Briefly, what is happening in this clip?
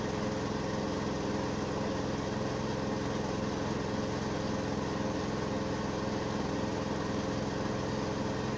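Mini rice milling machine running steadily, hulling and milling paddy into white rice that pours from its spout. A constant, unchanging machine drone.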